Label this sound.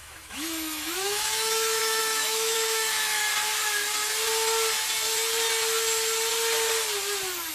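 electric drill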